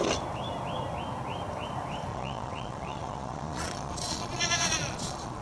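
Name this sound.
goat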